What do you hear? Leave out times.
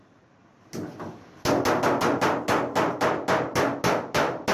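Hand tool striking a washing machine's cabinet.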